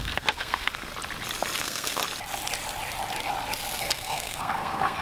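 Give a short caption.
Butter melting and sizzling in a steel frying pan over campfire coals.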